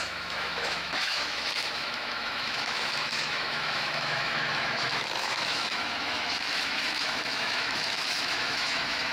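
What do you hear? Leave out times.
Plastic courier mailer crinkling and crackling as it is slit open with a blade and torn apart by hand, with many sharp, irregular snaps of the plastic.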